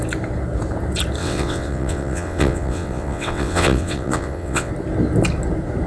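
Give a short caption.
A person chewing and biting a meal of noodles, meat and rice.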